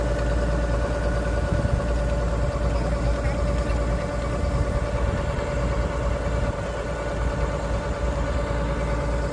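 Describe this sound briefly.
Kubota DC-105X rice combine harvester's diesel engine running steadily while its unloading auger discharges grain into a truck. It is a constant drone with a steady hum above it and no change in pitch.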